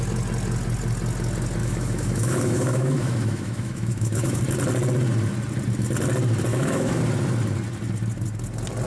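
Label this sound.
car engine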